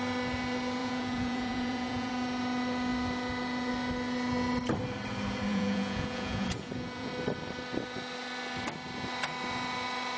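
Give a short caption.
Wood block making machine running under test: a steady mechanical drone with a motor hum whose lowest tone drops out and comes back a few times, and occasional sharp clicks.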